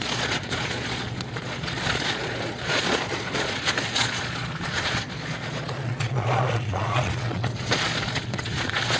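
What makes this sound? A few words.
paper towel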